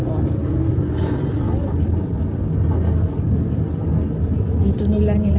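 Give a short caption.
Indistinct voices of people talking in an enclosed space over a steady low rumble.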